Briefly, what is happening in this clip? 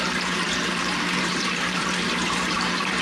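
Aquarium water trickling and bubbling steadily, over a steady low hum from the tank's filter pump.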